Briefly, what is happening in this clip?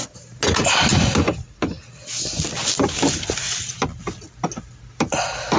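Scattered clicks, knocks and rustling of a socket wrench and parts being handled on the hybrid battery pack's metal case while the cooling fan is unbolted.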